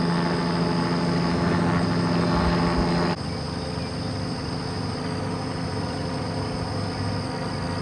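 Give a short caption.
Outdoor ambience: a steady low mechanical hum like an idling engine, with insects trilling steadily in a high pitch.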